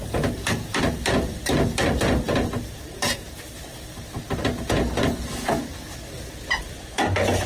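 A metal spatula chopping and scraping through sausage mince in a metal tray: irregular taps and scrapes, a few a second, with a louder clatter near the end.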